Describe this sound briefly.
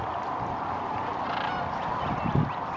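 Large flock of sandhill cranes calling: a steady chorus of many birds.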